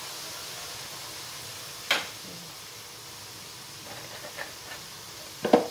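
Mushrooms sizzling in a hot aluminium pan just as fish sauce is spooned in: a steady frying hiss. It is broken by a sharp knock about two seconds in and a few more knocks near the end.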